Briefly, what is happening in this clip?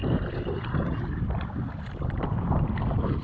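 A kayak paddle dipping and splashing in stroke after stroke, with water sloshing against the kayak's hull, and wind buffeting the microphone with a low rumble that swells and ebbs.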